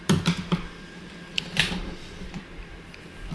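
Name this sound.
colored pencils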